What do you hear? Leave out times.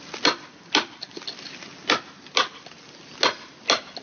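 A mason's chisel being struck again and again, cutting into sandstone to dress a stugged, tooled finish.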